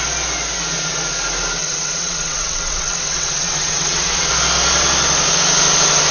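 Western Star log truck's diesel engine running at low revs, heard from inside the cab, slowly getting louder.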